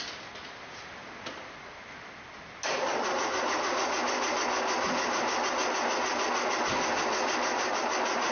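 Starter motor cranking the freshly rebuilt four-cylinder petrol engine of a 1961 Land Rover, beginning about two and a half seconds in with a fast, even rhythm. The engine is trying to bark but doesn't pick up and run.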